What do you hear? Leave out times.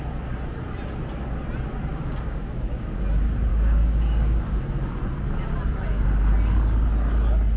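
City street ambience: steady traffic noise from cars on the adjacent street, with people's voices in the background.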